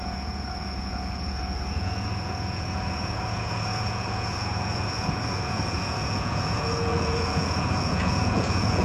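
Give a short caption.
Train rolling past on jointed track.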